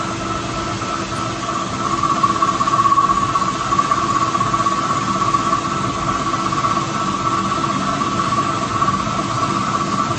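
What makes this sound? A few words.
lathe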